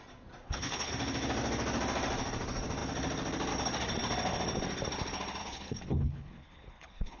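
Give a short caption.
Jackhammer hammering in two long, loud runs.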